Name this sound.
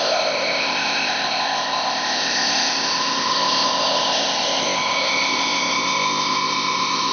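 RC helicopter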